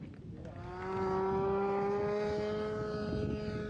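Radio-controlled model airplane's engine running at high throttle as the plane flies by: a high, steady whine that comes in about half a second in, getting louder and rising slightly in pitch before holding steady.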